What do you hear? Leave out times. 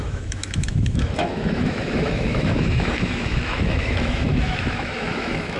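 Mountain bike riding fast down a dirt singletrack: knobby tyres rolling over dirt.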